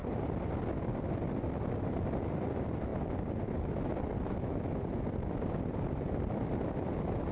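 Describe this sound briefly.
Steady wind rush and airflow over a wing-mounted camera, with the drone of a single-engine light plane's engine and propeller underneath, as the plane descends on final approach. The noise is loud and even, heaviest in the low and middle range.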